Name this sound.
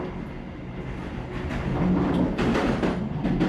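train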